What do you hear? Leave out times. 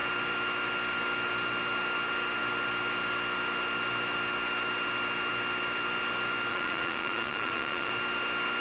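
Hot-air SMD rework station blowing air steadily through its nozzle: an even rush of air with a constant high whine from the blower, unchanging throughout.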